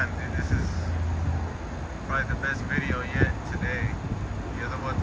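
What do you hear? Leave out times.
Steady low rumble of vehicle noise.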